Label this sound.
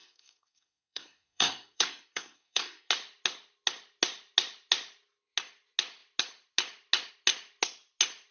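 hammer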